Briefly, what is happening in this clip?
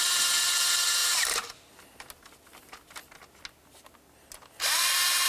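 Cordless drill/driver with a socket running intake manifold bolts down, one bolt at a time.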